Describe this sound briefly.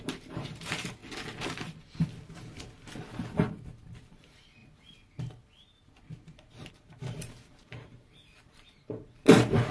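Packing tape on a cardboard box being slit with a knife and torn back, a series of irregular scraping and ripping strokes with the cardboard rustling.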